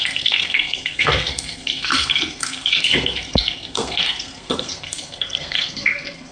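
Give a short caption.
Hot oil in a steel kadai sizzling and crackling as fried chicken pieces are lifted out with a wire skimmer.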